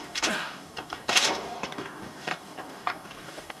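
A handful of sharp metal knocks and clicks as a tractor suspension seat is worked onto its slider bracket. The loudest knock comes about one and a half seconds in.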